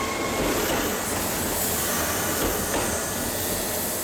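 Kintetsu limited express electric train pulling out and running past close by: a steady rush of wheels on rail and running gear, easing off slightly as the last cars go by.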